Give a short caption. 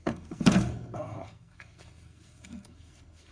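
A few knocks and clunks from a sheet-metal electrical box being handled.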